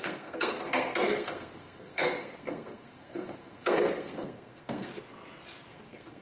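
Hand tools working a transmission cooler line fitting at the radiator: about seven separate sharp metallic clicks and knocks, the loudest about three and a half seconds in.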